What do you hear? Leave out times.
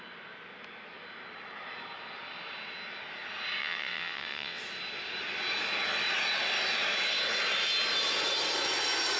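Boeing 767-300 twin-engine jet airliner on final approach.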